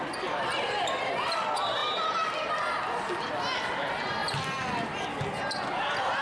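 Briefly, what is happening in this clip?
Volleyball rally in a large echoing hall: the ball struck several times and athletic shoes squeaking in short bursts on the court, over players' calls and crowd voices.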